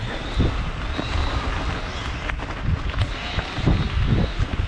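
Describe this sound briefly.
Mountain bike descending a forest singletrack, heard from a helmet-mounted camera: wind buffeting the microphone in uneven gusts over the rolling of tyres on gravel and dirt, with frequent sharp knocks and rattles from the bike over bumps.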